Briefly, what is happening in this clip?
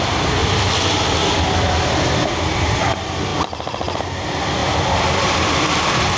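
Airsoft electric rifles firing rapid full-auto bursts, a fast mechanical rattle that goes on almost without a break, echoing in a large warehouse hall.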